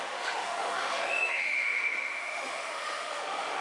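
A shrill whistle held for about a second and a half, stepping down slightly in pitch just after it starts, over the steady background chatter of an ice rink.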